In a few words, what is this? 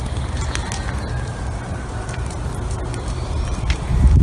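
livestock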